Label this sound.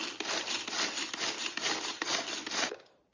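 food processor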